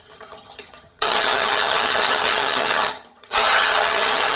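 Handheld electric drill spinning a 1¼-inch hole saw into a metal bumper support, running in two loud bursts with a short pause between them, the first starting a little under one and a half seconds in. The drill is overloaded by the cut and smoking.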